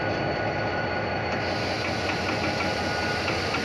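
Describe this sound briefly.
EFVM DDM45 diesel-electric locomotive running as it rolls slowly past at close range, its engine throb growing a little louder.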